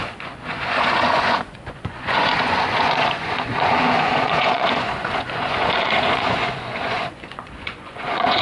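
Toy trains run along a wooden floor: a mechanical whirring and scraping in about five bursts of one to two seconds, with short gaps between them.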